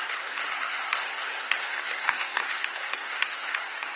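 Audience applause in a hall, a dense patter of claps with a few sharp single claps standing out, starting to ease off near the end.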